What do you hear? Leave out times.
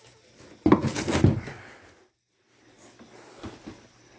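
Camper wall paneling and wooden framing being torn out by hand.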